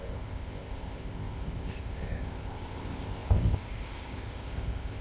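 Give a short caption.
A car being driven through city streets: steady low road and engine rumble heard from inside the car, with a few brief thumps from the road.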